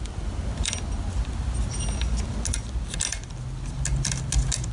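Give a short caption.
Steel saw chain clinking and jangling as it is fed by hand around the sprocket and into the groove of a chainsaw guide bar: irregular small metallic clicks, some sharper than others.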